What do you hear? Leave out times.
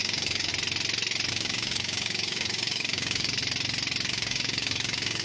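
Engine of the towing boat running steadily under way, with a loud, even hiss of wind and rushing wake water over it.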